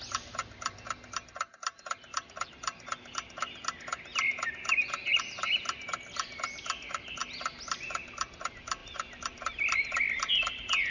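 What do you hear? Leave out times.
Clock ticking steadily and evenly as a timer soundtrack.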